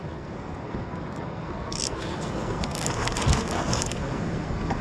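Steady hiss of wind and water around a fishing kayak, with a run of light clicks and scrapes from about two seconds in.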